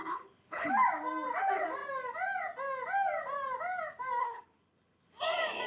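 Rubber chicken squeeze toy squawking over and over, a quick run of rising-and-falling squawks about three a second for some four seconds, then stopping.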